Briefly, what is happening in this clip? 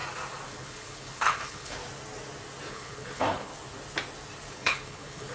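A slice of foie gras searing in a hot pan, a steady sizzle.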